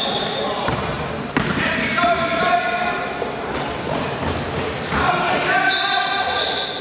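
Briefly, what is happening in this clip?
Basketball game: a ball bouncing on the court floor amid players' and onlookers' voices, echoing in a large sports hall.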